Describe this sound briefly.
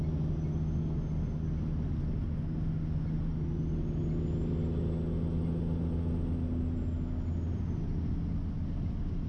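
Peterbilt truck's diesel engine running steadily under way with road noise.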